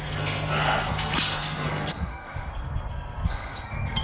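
Outdoor background with a low rumble of wind on the microphone and a low steady hum through the first half. A single sharp click comes about a third of the way in, and faint thin ringing tones, like wind chimes, sound in the second half.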